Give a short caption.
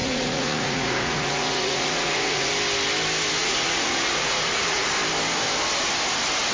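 Multi-engine modified pulling tractor running flat out under load as it drags the weight sled, a loud, steady engine sound whose pitch wavers slightly.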